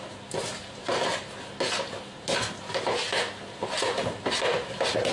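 A utensil stirring a thick oat-and-egg batter in a plastic mixing bowl, knocking and scraping against the bowl's sides about every half second.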